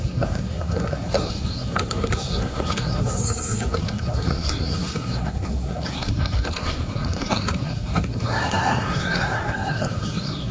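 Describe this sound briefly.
Small birds chirping in the background over a low steady hum, with scattered light clicks and scrapes as a small screwdriver works on a dirt-caked transistor radio's case.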